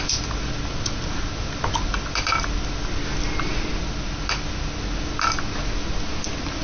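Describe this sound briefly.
Computer mouse clicking: about eight short, sharp clicks, irregularly spaced, over a steady low hum.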